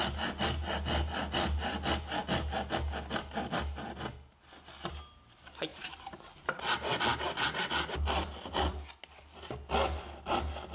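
Japanese pull saw cutting through a thin wooden panel in quick, even strokes, trimming it flush along the side of a wooden drawer box. The sawing pauses for about two seconds near the middle, then resumes.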